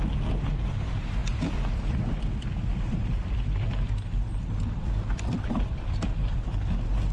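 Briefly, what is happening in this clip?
Wind buffeting an action camera's microphone while riding a gravel bike, a steady low rumble.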